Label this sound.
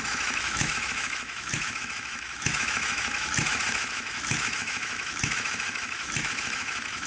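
gas engine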